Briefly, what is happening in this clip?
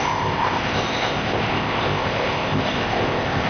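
Long freight train of container flats and sliding-wall box wagons running past behind an EWS Class 66 diesel locomotive: a steady loud rumble and rattle of wagon wheels on the rails, with scattered clicks over the rail joints.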